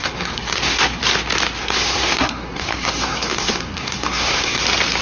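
Packaging being unwrapped by hand: irregular crinkling and rustling with quick crackles, a few sharper ones standing out.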